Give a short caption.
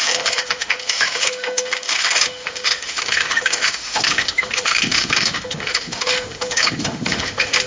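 Jack being pumped to raise a truck's lower control arm, with irregular metallic clicking and rattling as the arm rises toward the knuckle.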